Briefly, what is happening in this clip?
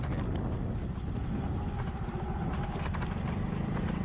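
Motor scooter running steadily along the road: a continuous low engine drone mixed with wind rushing over the microphone.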